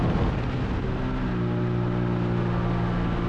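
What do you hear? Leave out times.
A small boat's motor running steadily at speed, with wind rushing over the microphone.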